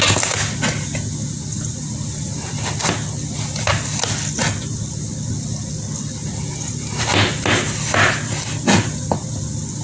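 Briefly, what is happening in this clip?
Kitchen knife cutting raw carrots lengthwise on a plastic cutting board.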